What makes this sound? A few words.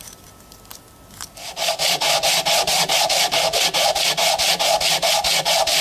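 sandpaper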